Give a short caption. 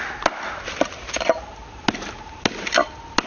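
Knife chopping and cutting a whole red fish on a wooden cutting board: irregular sharp knocks of the blade striking the board.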